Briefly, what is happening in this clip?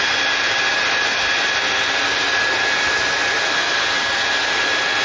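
Handheld hair dryer running steadily as it blows wet hair dry: a constant rush of air with a thin, steady whine from its motor.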